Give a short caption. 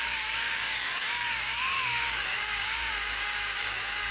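An 8-inch orbital sander with 40-grit paper running steadily over cured short-strand fibreglass body filler, its whine wavering up and down in pitch over a loud hiss of sanding.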